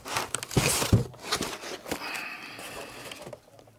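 White foam packing blocks knocking and rubbing against a cardboard box as a boxed radio transceiver is lifted out, with several sharp knocks early on, then scraping with a faint squeak.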